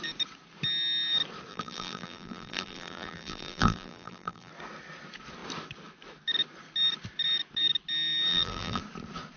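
Handheld metal-detecting pinpointer probing a dug hole and sounding off on a metal target: a continuous high-pitched buzz about half a second in, then a run of quick beeps near the end. A single dull thump about halfway through, with soft scraping in the soil.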